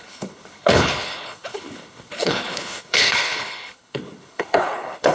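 A series of sharp thunks at uneven intervals, about five loud ones with lighter taps between, each dying away over about half a second.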